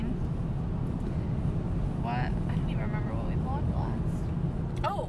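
Steady low road and engine rumble inside a moving car's cabin, with a woman's voice in short snatches at the start, in the middle and near the end.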